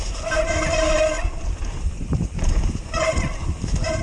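Wind rushing over the camera and tyres rumbling over a dirt trail during a fast mountain bike descent. A steady, flat-pitched whine from the bike comes twice: about half a second in for roughly a second, and again briefly around three seconds.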